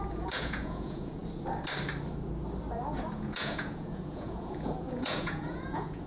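A hand staple gun fastening decorative tent fabric to the frame: four sharp, loud snaps about a second and a half apart.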